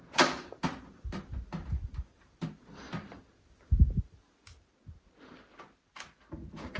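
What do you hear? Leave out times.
Packaging being crumpled and torn.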